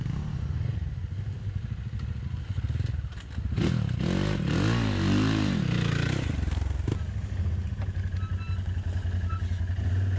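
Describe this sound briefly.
Quad bike (ATV) engine running under load through mud and water.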